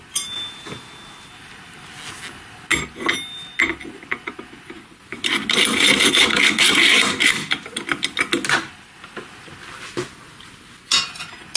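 Metal parts being handled on a wooden workbench: steel mounting plates and bolts clinking, knocking and scraping. A dense spell of rattling and rubbing comes about five and a half to eight and a half seconds in, with scattered knocks before and after.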